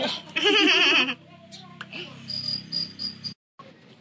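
A young child's high, wavering vocal sound without clear words for about the first second and a half, then faint room noise over a low steady hum that cuts off suddenly, leaving a brief silence.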